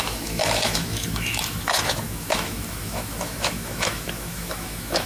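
Thin plastic food container holding fishing lures being handled: irregular sharp plastic clicks and crackles, the loudest about one and a half seconds in.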